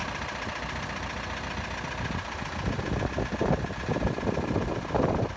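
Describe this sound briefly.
Case International 1394 tractor's four-cylinder David Brown diesel engine running at a steady idle.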